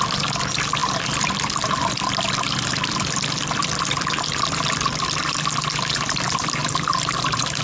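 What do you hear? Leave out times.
Water trickling and splashing steadily as thin streams spill from one glazed stoneware jar into the next in a small jar fountain.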